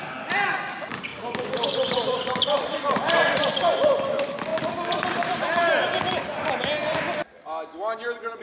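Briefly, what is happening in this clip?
Basketballs bouncing on a hardwood gym floor amid the overlapping shouts and chatter of players, with many short knocks.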